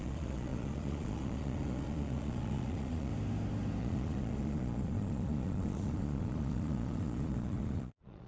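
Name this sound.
truck engine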